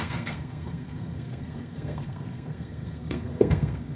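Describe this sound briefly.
Chicken curry simmering in a frying pan on a gas hob, a steady low bubbling.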